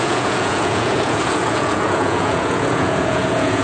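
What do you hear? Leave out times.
A pack of factory stock race cars running around a dirt oval, their engines blending into one steady, dense drone.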